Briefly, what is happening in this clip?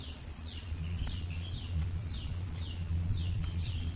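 Rainforest insects calling: a steady, high-pitched insect drone.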